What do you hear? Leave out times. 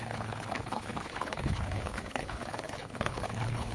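Rain falling, with many scattered drop ticks over a steady hiss, and a steady low engine hum underneath.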